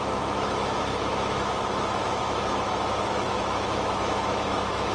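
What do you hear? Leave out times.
Cessna 172XP's six-cylinder piston engine and propeller running at reduced power on final approach, heard from inside the cockpit as a loud, steady drone with airflow noise.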